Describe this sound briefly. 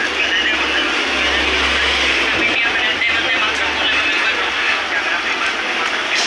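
Tea water boiling in an electric kettle, a steady bubbling hiss, as milk is poured into it from a plastic bottle.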